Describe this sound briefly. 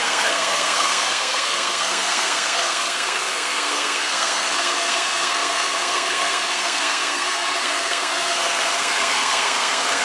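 Handheld hair dryer running steadily: a constant rush of air over a steady motor hum.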